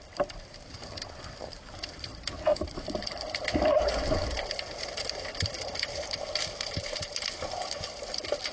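Underwater ambience picked up by a diver's camera along a rocky reef: dense fine crackling and clicking over a steady hiss, with one brief louder bubbly burst about three and a half seconds in. A faint steady hum builds near the end.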